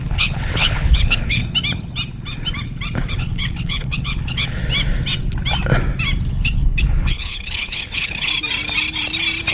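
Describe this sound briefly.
Black-winged stilts calling.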